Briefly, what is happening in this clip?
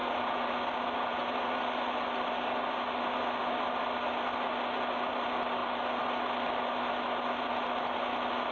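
Loud, steady machine drone with a few constant hum tones, unchanging throughout.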